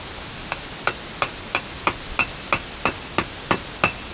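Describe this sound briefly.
Tent pegs being hammered in.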